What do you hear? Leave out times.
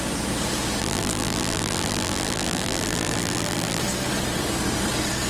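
Liebherr R 950 Demolition excavator's diesel engine and hydraulics running steadily.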